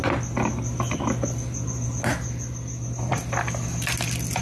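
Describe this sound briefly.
Sharp plastic clicks and light taps as clear plastic vent pieces are handled and fitted onto the lids of plastic tarantula enclosures, with two louder clicks and scattered small rattles. A steady, pulsing high chirping of crickets runs underneath.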